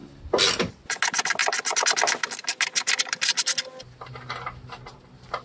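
Ratchet wrench clicking rapidly, about ten clicks a second for nearly three seconds, as a nut on the tailgate lift support's lower mount is turned. Two sharp knocks come just before the clicking, and faint scattered ticks follow it.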